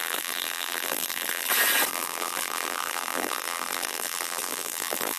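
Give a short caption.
Electric jigsaw cutting a curved line through a wooden board: the rasp of the reciprocating blade over a steady motor whine.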